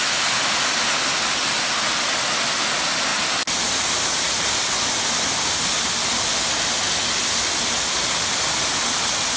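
Steady rush of a waterfall pouring over rocks into a plunge pool, broken by a split-second gap about three seconds in.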